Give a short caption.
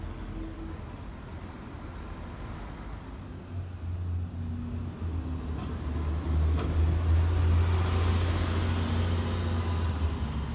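MBTA city transit bus driving past close by.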